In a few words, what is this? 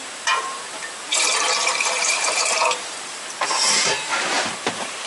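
pouring water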